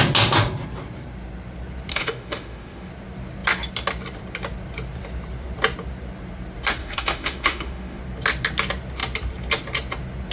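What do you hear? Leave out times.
Hand wrench working a nut: short runs of sharp metal clicks and clinks, irregularly spaced.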